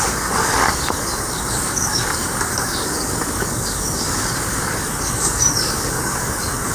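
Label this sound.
birds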